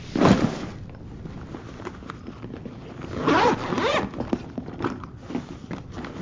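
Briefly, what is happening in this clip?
A zipper on a bag is drawn open in several short pulls.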